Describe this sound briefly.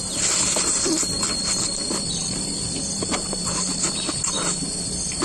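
Close-up eating sounds: chewing, mouth smacks and fingers mixing rice on a banana leaf, as scattered soft clicks. Beneath them runs a steady, high-pitched insect drone.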